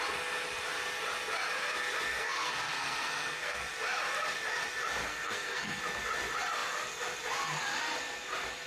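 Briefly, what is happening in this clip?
Diunamai WD-G500 robot vacuum cleaner running: a steady whir from its suction fan with a steady whine, broken by frequent small clicks and knocks as it drives about.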